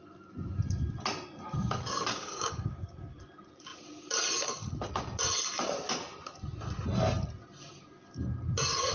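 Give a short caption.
A spoon scraping and clinking against the sides of a metal cooking pot in a dozen or so short strokes, with brief pauses between them, as cooked rice biryani is folded and mixed.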